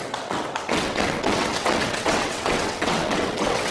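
Children's step team stepping: rhythmic stomps on the stage floor mixed with claps and body slaps, a rapid run of sharp thuds and taps.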